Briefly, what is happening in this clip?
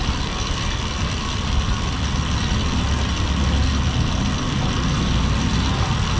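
Fulcrum Racing 4 DB rear wheel spinning on a bike stand with the crank turned by hand, the chain and cassette running with a steady whir.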